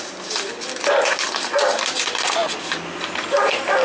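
Thin plastic packaging crinkling and rustling in the hands as a microfiber lens-cleaning cloth is unwrapped and pulled out. A few short, louder yelps come through in between.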